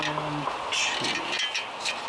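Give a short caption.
Scattered small clicks and knocks of hands threading nuts onto the intake mount's bottom feet, with parts clinking against the engine bay. The clicks come irregularly, not at any steady pace.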